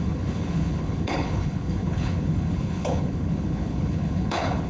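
A metal spoon clinking against glass bowls three times, about one and a half seconds apart, as chocolate pudding is scooped and spooned into a glass trifle bowl, over a faint steady hum.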